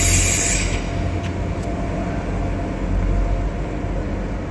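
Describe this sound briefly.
Low, steady rumble of a Class 66 diesel locomotive's two-stroke V12 engine in the distance.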